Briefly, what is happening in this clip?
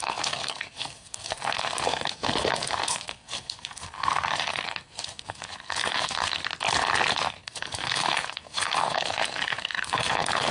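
Clear slime packed with yellow beads being squeezed and stretched by hand, giving crackling, squishy bursts with each squeeze and short quieter gaps between.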